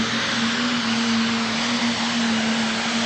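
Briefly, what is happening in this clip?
International pro stock pulling tractor's single-turbocharged diesel engine running at full throttle under load as it drags the weight-transfer sled: a steady drone with a loud rush of noise.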